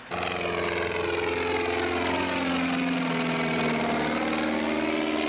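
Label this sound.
engine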